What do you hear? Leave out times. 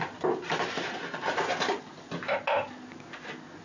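Dishes and cutlery clattering.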